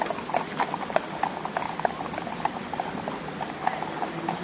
Speakers Corner on a Weekday - July 15, 2009. Unit 2 Architectural Association
UK, 15 July